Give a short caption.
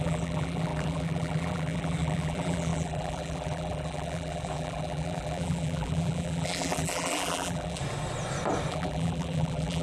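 Camp-kitchen sounds at a portable gas stove.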